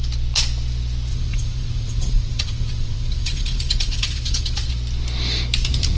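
Typing on a computer keyboard: a quick, irregular run of key clicks, one louder about half a second in, over a low steady hum.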